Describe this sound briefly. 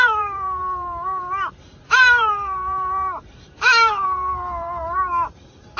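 Pomeranian puppy howling.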